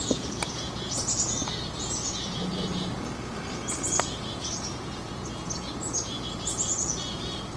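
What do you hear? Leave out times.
A foraging flock of black-capped chickadees and red-breasted nuthatches calling.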